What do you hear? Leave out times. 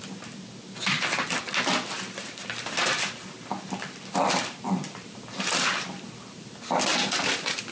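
A Shih Tzu mauling a paper envelope: the paper rustles and crinkles in short, irregular bursts.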